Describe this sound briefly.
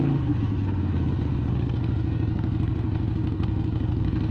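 Harley-Davidson Sportster 883 Iron's air-cooled V-twin engine running.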